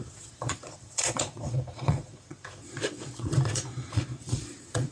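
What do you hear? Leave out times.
Scattered light metal clicks and scrapes of lock picks working a small brass lever lock held in a vise, with faint low knocks from handling it.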